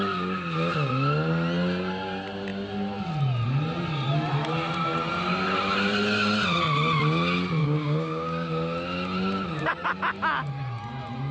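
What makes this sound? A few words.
car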